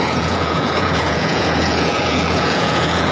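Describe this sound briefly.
Farm machine's engine running steadily close by: a constant deep hum with a faint steady whine above it.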